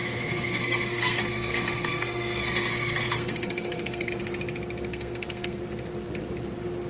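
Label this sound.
bandsaw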